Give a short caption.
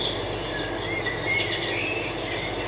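Small birds chirping in repeated bouts of quick, high twittering over a steady background hiss.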